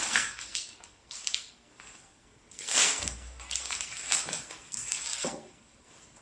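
Cardboard box and plastic packaging being handled during unpacking: several short bursts of rustling and crinkling, with a dull thump about two and a half seconds in and a sharp knock near the end.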